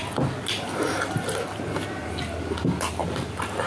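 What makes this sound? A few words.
chewing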